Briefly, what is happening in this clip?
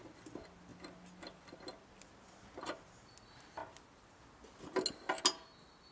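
Small irregular metallic clicks and ticks from a screwdriver and fingers loosening the fuel tank's mounting screws, coming in clusters with short pauses between.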